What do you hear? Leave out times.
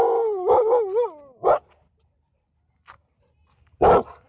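Husky vocalizing.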